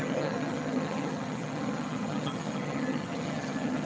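A steady, fairly loud mechanical din in a large factory hall, with indistinct voices talking over it.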